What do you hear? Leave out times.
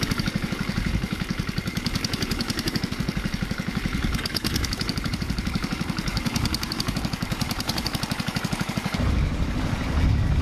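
1971 Sears Suburban 12 garden tractor's single-cylinder engine running steadily as it pulls a three-point-hitch cultivator through the soil.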